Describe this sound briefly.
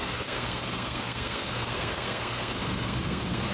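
Heavy rain pouring down onto a concrete driveway: a steady, even hiss.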